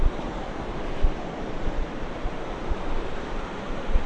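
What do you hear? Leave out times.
The Sooke River rushing over rapids and a small waterfall in the rocky gorge below: a loud, steady rush of water.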